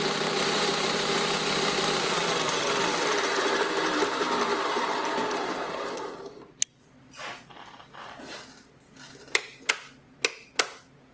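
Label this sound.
band saw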